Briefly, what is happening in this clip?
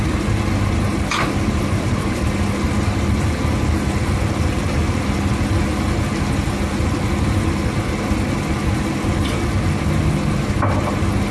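Steady low kitchen hum with a few sharp clinks and knocks.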